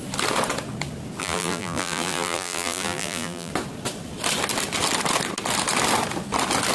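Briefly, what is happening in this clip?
Plastic snack packets and cellophane toy wrappers crinkling as they are handled and opened by gloved hands, in irregular bursts.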